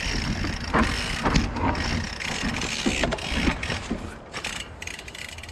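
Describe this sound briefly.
Mountain bikes riding over a rocky forest trail thick with dry leaves: tyres rolling and crunching through the leaves, with frequent knocks and rattles from the bikes over rocks and roots, over a constant low rumble.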